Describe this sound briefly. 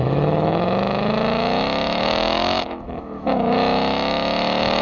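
2019 Ford Mustang GT's 5.0-litre V8 through its active exhaust with a Steeda X-pipe, accelerating hard. The pitch climbs and drops back briefly at each of three upshifts.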